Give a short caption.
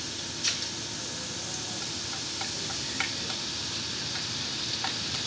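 Steady outdoor background hiss with scattered faint ticks and clicks.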